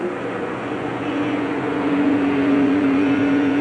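Stock car engine at race speed heard through its roof-mounted onboard camera: a loud, steady high engine note that settles and holds level from about a second in.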